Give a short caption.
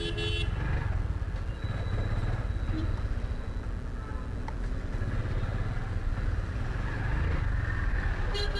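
Motorcycle riding slowly in traffic with a steady low rumble, and vehicle horns honking several times.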